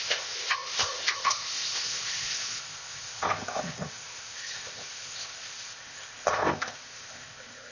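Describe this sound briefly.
Cut potato fries deep-frying in hot oil in a cast-iron wok.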